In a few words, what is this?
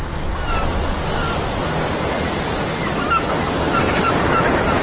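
waves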